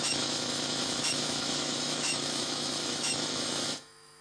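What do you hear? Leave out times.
Dead air on the event's sound feed.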